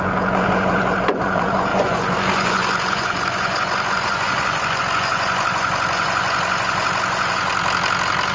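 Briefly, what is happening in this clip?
Ford F-350's Power Stroke V8 diesel idling steadily.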